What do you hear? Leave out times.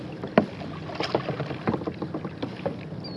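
Kayak paddle strokes: blades dipping into calm water with irregular small splashes, drips and light knocks, over a steady low hum.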